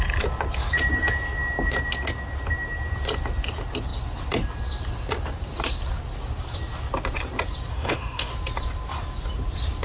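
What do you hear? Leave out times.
Scattered sharp metal clicks and ticks as a 4 mm Allen key works the clamp bolt of a roof rail on a Jeep Wrangler, tightening it down. A low, steady rumble runs underneath.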